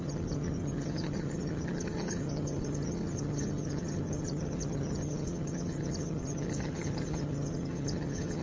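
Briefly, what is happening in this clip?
Blue tit nestlings cheeping rapidly and high-pitched, over a steady electrical hum from the nest-box camera.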